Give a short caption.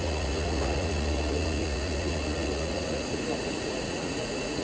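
Laser welding workstation running through an automated weld: a steady hiss over a low hum.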